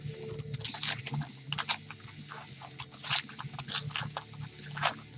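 Foil wrapper of a trading-card pack crinkling and tearing as gloved hands peel it open, in a run of irregular sharp crackles.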